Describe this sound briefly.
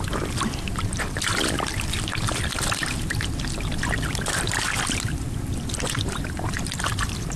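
Shallow muddy water splashing and trickling in irregular bursts as hands scoop stranded fish from puddles and the fish thrash in the water.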